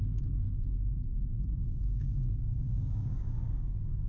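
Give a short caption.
Steady low rumble of a car being driven, heard from inside the cabin, with wind buffeting at a car window damaged in a break-in.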